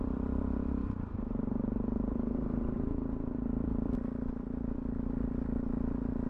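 Supermoto motorcycle engine running steadily at cruising speed on an open road, heard from a helmet camera with wind and road noise over it. The low engine note changes about a second in.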